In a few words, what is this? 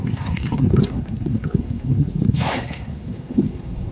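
water splashing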